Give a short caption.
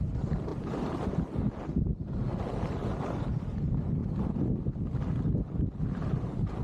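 Wind rushing over the microphone of a skier's camera at speed, mixed with skis scraping over groomed snow.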